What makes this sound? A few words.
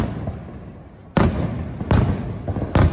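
fireworks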